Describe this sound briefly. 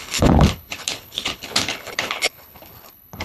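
A cardboard shipping box being slit open with a pocket knife and torn apart by hand: scraping and crackling of tape and cardboard, with short knocks as the box is handled.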